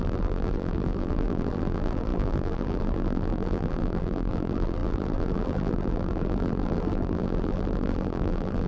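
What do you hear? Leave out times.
Kawasaki Versys 650 parallel-twin engine running steadily at highway cruising speed, with a constant rush of wind over the camera microphone.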